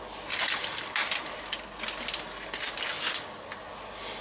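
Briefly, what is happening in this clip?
Food being pressed and packed by hand into a small cast-iron Dutch oven: soft rustling and squishing with scattered light clicks and taps.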